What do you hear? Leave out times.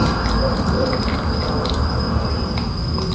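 Siamese cat eating canned wet food from a dish: faint, irregular wet smacking and chewing clicks, over a steady high thin whine.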